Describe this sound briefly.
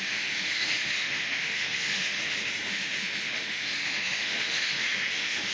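Miniature line-following robots' tiny drive motors and gears whirring steadily as they run around the track, a continuous high hiss-like whir with a few faint ticks.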